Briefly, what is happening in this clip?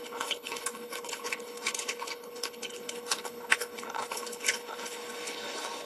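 Irregular sharp metallic clicks and clinks of parts and tools being handled on a carbureted V8 engine.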